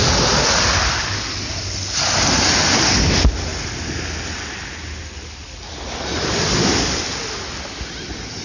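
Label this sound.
sea waves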